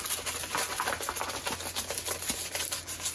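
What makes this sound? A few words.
canvas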